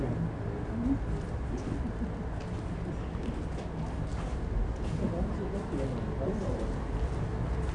Festspielhügel, Bayreuth, Germania - “Hommage a RW and JC in the time of COVID19: soundscape”
“Hommage to RW and JC in the time of COVID19: soundscape”
On Saturday, July 25th, the 2020 Bayreuth Festival with the singing masters of Nuremberg was supposed to open.
Because of the Corona virus epidemic the festival will not take place.
On Monday, July 20 I passed in front of the Festpielhaus in the early afternoon and I made a 4 channel surround recording of 4'33" of sounds by placing the recorder on the central step of the main entrance door, obviously closed.
In non-pandemic conditions, it would still not have been the full fervency of the festival, but certainly, the situation would have been less quiet and, I suppose, you could have heard the sounds of the final days of rehearsal and preparations filtered out of the Festspielhause.
Start at 2:25 p.m. end at 2:30 p.m. duration of recording 4’33”